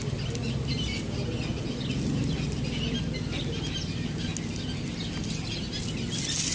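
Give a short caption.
Outdoor ambience: faint bird chirps scattered over a low steady hum.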